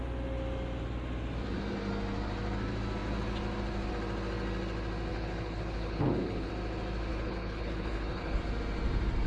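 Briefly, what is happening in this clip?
CAT M314F wheeled excavator's diesel engine and hydraulics running steadily as its bucket digs out a dead tree stump.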